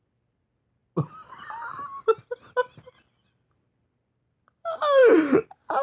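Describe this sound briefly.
A person's voice making drawn-out non-speech sounds.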